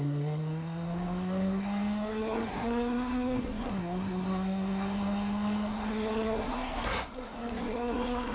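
BMW 318ti E36 Compact's stock four-cylinder engine under hard acceleration, heard from inside the cabin: the pitch climbs for about four seconds, dips briefly at an upshift, then climbs steadily again. A single sharp thump about seven seconds in.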